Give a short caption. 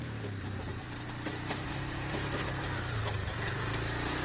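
ATV engine running while towing a box blade across grass.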